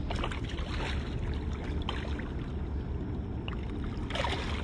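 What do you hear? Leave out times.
Water splashing and sloshing in the shallows as a hooked blue catfish is worked to the rocks and scooped into a landing net.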